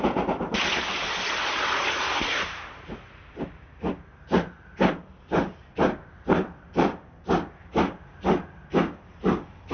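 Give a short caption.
DR class 01.5 Pacific steam locomotive working hard with a passenger train.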